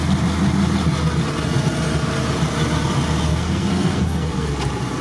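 A UAZ off-roader's engine, heard from inside the cab, running steadily with a low drone as the vehicle is driven along.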